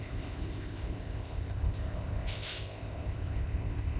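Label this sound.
freight train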